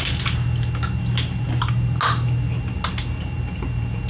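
A small candy gum wrapper crinkling as it is opened, then a few scattered small clicks, the loudest about two seconds in.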